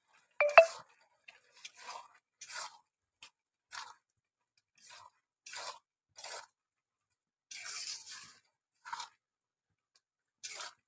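Metal spatula stirring and scraping a wet mushroom-and-spice mixture in a metal kadai: about a dozen short scrapes at uneven intervals. A sharp metallic clink with a brief ring about half a second in is the loudest sound.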